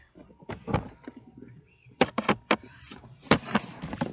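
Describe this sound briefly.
Handling noise from the recording device being jostled and moved.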